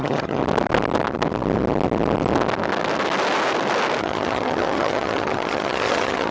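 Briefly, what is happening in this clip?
Steady rush of wind and road noise from a car driving at highway speed, with wind buffeting the microphone.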